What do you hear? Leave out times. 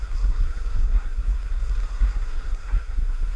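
Wind rumbling and buffeting on a body-worn action camera's microphone while riding downhill, with a steady hiss of the rider sliding over groomed snow.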